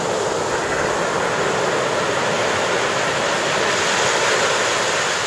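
Ocean surf: waves breaking and foam washing up over the sand, a steady rushing that swells a little about three and a half to four and a half seconds in.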